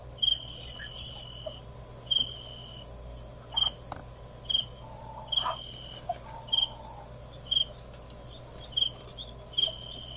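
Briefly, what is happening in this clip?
A bird calling in the background.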